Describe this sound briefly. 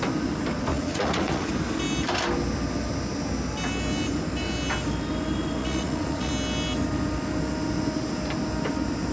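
JCB 3DX backhoe loader's diesel engine running steadily while the backhoe works.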